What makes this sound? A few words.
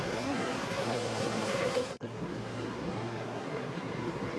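subway train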